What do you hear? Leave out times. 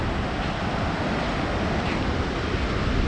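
Ocean surf washing on the beach, with wind buffeting the microphone as a steady low rumble.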